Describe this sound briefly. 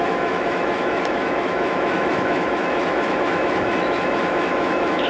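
Diesel-electric road-switcher locomotive standing with its engine running, a loud, steady drone with several held tones that does not change.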